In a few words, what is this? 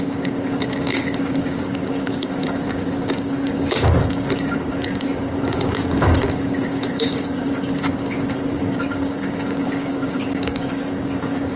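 ornament cap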